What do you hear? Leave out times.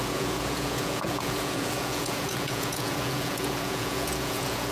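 Steel scissors clicking and scraping against a horned turban's shell as the meat is pried out, a few sharp clicks over a steady background hum.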